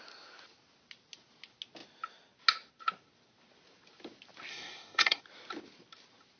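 Scattered light clicks and taps of tool handling under the hood as a ratchet with extension is brought to the serpentine belt tensioner; the sharpest taps come about two and a half, three and five seconds in.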